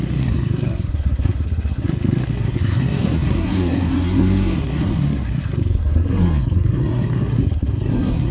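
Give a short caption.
Engine of a 250 cc enduro dirt bike, heard from on board, revving up and falling back again and again as it is ridden over rough trail ground.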